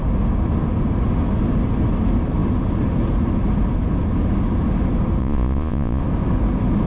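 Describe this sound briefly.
A car driving at a steady speed, heard from inside the car: an even, low rumble of engine and tyre noise on the road.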